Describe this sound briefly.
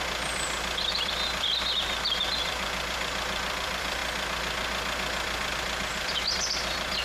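Steady low rumble of road traffic and idling engines, with short high chirps scattered through it.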